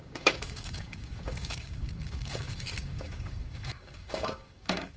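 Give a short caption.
Fresh leafy green stems being snapped and torn apart by hand, with the leaves rustling, in a run of sharp snaps and crackles.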